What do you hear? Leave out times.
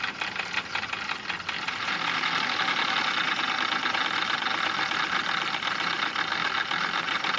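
RETROL SE-03 model live-steam mill engine running under steam: a fast, even ticking clatter from its small moving parts.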